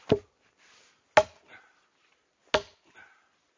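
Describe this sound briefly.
Firewood being chopped.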